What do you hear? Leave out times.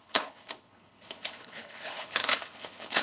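Packaging being handled as a white insert tray is lifted out of a cardboard box: irregular crinkling and rustling with several sharp clicks and snaps.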